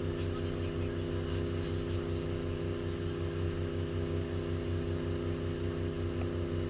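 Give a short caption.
Tour boat's engine running at a steady cruise, an even, unbroken drone.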